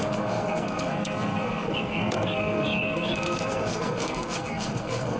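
Small clicks of a screwdriver driving a small screw into a doorbell push-button plate, with a sharper tick about two and a half seconds in. Faint bird chirps, several short calls close together just past the middle.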